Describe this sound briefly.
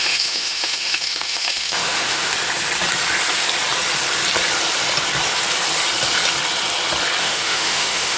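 Raw chicken pieces sizzling in hot olive oil in a frying pan: a steady frying hiss that starts as the meat goes into the oil.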